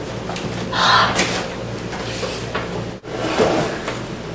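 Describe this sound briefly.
Freezer door of a side-by-side refrigerator being opened and a plastic container pulled off a freezer shelf: a few separate knocks and rustles.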